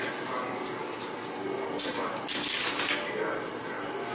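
Sheets of paper being handled on a cork board: a few soft rustles and taps about two to three seconds in, over a quiet room.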